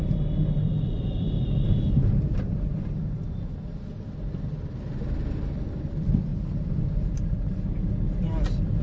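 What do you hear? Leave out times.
Steady low rumble of a vehicle's engine and tyres on a potholed road, heard from on board.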